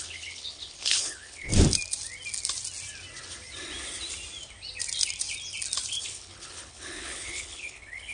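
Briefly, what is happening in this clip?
Small birds chirping and singing, with the dry rustle of tomato plant leaves and stems being handled as tomatoes are picked by hand.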